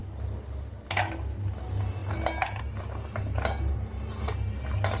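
Slices of snake gourd sliding off a ceramic plate and dropping into a stainless steel bowl, with several sharp clinks of plate and pieces against the steel, over a steady low hum.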